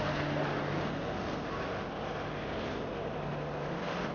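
Steady, indistinct chatter and hubbub of a boxing crowd.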